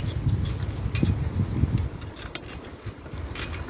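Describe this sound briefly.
Mountain bike rolling over fresh snow: its chain and parts rattle with frequent sharp metallic clicks, over a steady low rumble of the ride.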